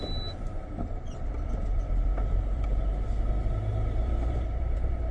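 Hino 500 FM260JD truck's six-cylinder diesel engine, heard from inside the cab while driving on a dirt road. The sound dips briefly about a second in as the driver changes up a gear, and the engine note is lower afterwards.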